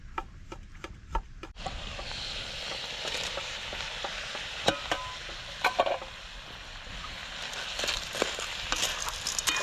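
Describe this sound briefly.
Food frying in hot oil in a pan.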